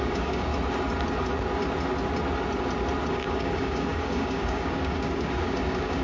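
Glowforge Plus laser cutter's cooling system and a separate external exhaust fan running, a steady hum with a few fixed tones, just after the laser cutter is powered back on. Faint, irregular ticking runs over the hum.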